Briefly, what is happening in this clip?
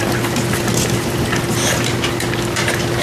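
Puppy claws ticking and pattering on a hard wooden floor as the small puppies scamper and tumble, an irregular run of light clicks with a few sharper knocks, over a steady low hum.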